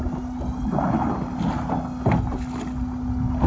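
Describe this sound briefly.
Sea water slapping and splashing against the hull of a drifting fishing boat, in irregular flurries with scattered knocks, over a steady low hum.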